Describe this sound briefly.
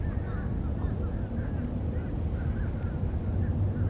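A flock of birds calling all together, many short overlapping calls over a steady low rumble.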